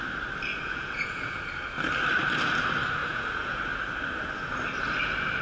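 Reverberant sports-hall ambience of players running on a wooden court, with short sneaker squeaks over a steady hiss; it grows a little louder about two seconds in.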